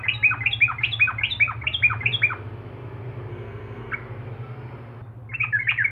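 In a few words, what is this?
bulbul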